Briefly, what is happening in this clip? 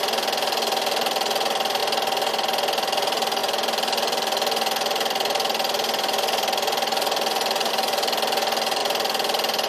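8mm film projector running: a steady mechanical whir and clatter that does not change.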